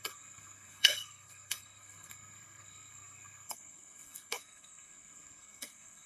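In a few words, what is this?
harvesting pole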